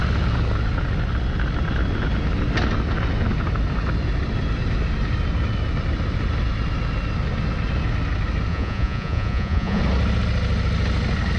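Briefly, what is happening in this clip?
Bagger motorcycle's engine running steadily as it cruises at low speed.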